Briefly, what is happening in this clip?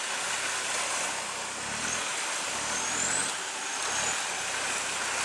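Land Rover Discovery engine running and rising and falling as the lifted 4x4 crawls through a shallow rocky river, over a steady rush and splash of water around its large mud-terrain tyres.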